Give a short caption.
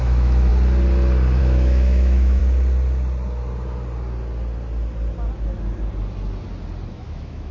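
Street traffic: a minibus drives past close by, its engine note rising as it accelerates. Later comes a loud low rumble.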